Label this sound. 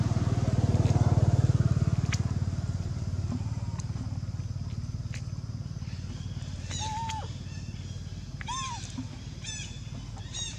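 vehicle engine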